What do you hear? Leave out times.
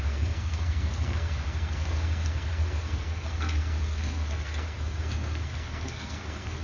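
Steady, moderate rain falling, with many single drops ticking on surfaces close by, over a low steady rumble.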